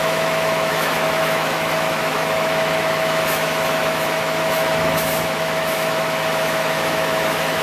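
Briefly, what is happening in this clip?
1995 International 4900 vacuum truck running its vacuum pump: a loud, steady mechanical whine over a low engine hum.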